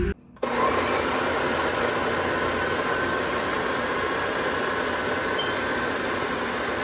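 Countertop blender motor running steadily at full speed, grinding soaked peeled beans with red peppers and onions into a thick batter. It starts abruptly less than half a second in.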